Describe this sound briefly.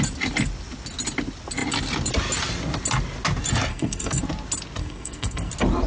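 Car keys jangling, with a run of sharp clicks and rattles.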